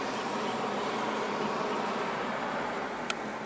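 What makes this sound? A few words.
airplane engine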